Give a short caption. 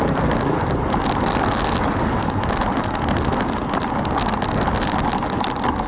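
Bicycle riding along a wet road: a steady rush of wind and tyre noise, with sharp clicks and rattles from the bike now and then.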